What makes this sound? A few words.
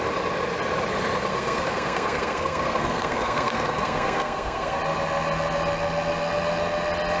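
moped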